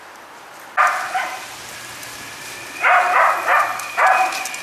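Large dog barking, once about half a second in and then in a quick run of short barks, over the steady rolling hiss of skateboard wheels on an asphalt driveway.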